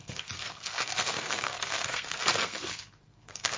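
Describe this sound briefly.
Clear plastic packaging bag crinkling and crackling as hands handle and open it.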